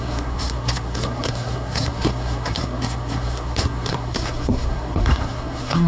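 A deck of oracle cards being shuffled by hand: a run of soft card flicks and taps, with a few sharper slaps near the end, over a low steady hum.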